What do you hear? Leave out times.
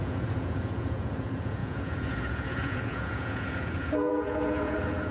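A passenger train's multi-tone air horn blowing a series of long blasts that run almost into one another, over the low rumble of the diesel locomotive and the train on the rails.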